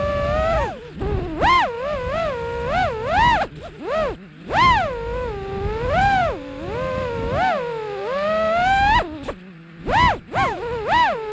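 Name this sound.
dirt bike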